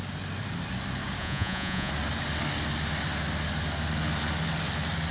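Hovertravel passenger hovercraft running its engines and propellers as it moves off the slipway: a loud, steady low hum under a broad rush of air.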